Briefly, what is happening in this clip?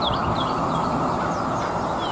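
Distant CSX diesel freight locomotives approaching, a faint low rumble with a steady engine drone, while birds chirp in bursts several times.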